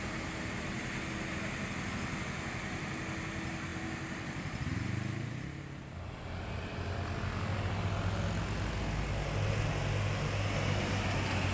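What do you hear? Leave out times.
Heavy diesel tanker trucks climbing a hill, their engines running under load with the pitch rising and falling, and motorcycles passing.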